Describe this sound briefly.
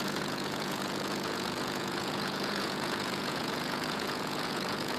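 Single-engine light aircraft's engine and propeller running steadily in flight, with a steady rush of air over the airframe.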